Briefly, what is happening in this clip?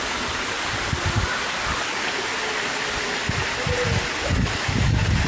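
Siamang recording between loud calls.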